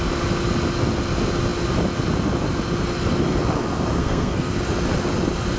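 Honda CBR954RR Fireblade's inline-four engine running steadily at motorway cruising speed, under a dense rumble of wind noise on the microphone, with one steady hum held throughout.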